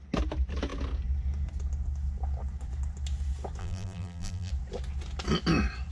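Scattered small clicks and handling noises of objects on a workbench, with a denser plastic crinkle near the end as a plastic water bottle is handled and its cap twisted, over a steady low hum. A sharp click at the very end is the loudest sound.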